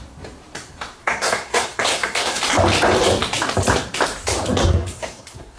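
A congregation claps in applause. It starts about a second in, swells, then dies away near the end.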